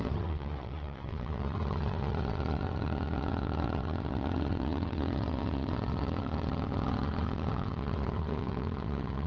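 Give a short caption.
Vincent 1000cc V-twin motorcycle engine running on the road through an open straight-through exhaust.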